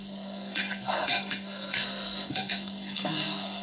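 Metal fork and spoon clinking and scraping against a glass bowl while eating, about eight sharp clinks at irregular intervals.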